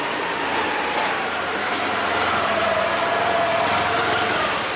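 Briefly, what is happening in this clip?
Small motor scooter engine running close by. Its pitch sags.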